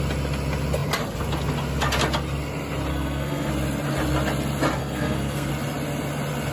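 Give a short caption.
Sany SY75C excavator's diesel engine running steadily.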